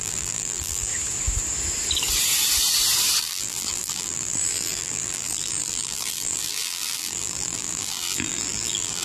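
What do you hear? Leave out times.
An insect's steady high-pitched buzz.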